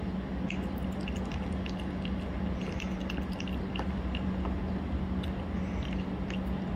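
Maltese dog eating tomato pieces from a ceramic bowl: faint, irregular wet chewing and clicking bites, a few a second. A steady low hum runs underneath.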